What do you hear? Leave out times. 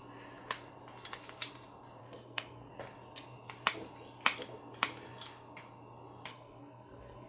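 Scattered light clicks and taps of small plastic parts and a hex key as an RC crawler's rear axle and steering linkage are handled and screwed together, a dozen or so sharp ticks at irregular intervals.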